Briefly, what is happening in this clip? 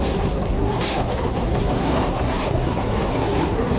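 Passing Indian Railways express, the 12601 Chennai–Mangaluru Mail, heard from the open window of another moving train.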